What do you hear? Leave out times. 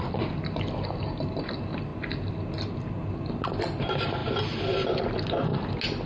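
Toddler eating with metal cutlery.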